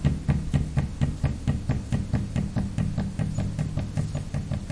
swinging lid of a bin
lid, swinging, rubbish, bin, can, beat